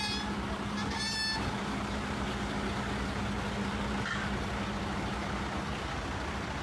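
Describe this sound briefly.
Forklift engine running steadily at idle, with a vehicle horn sounding.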